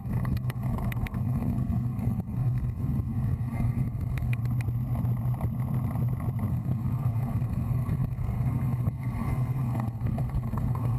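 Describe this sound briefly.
Steady, loud low rumble of wind buffeting a bike-mounted action camera's microphone, mixed with tyre and road noise from riding at race speed.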